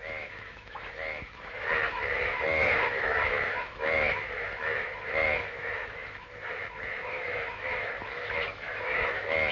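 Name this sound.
frog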